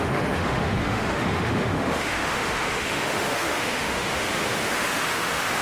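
Steady rush of wind and aircraft noise through the open door of a skydiving jump plane in flight, the hiss growing brighter a little under two and a half seconds in.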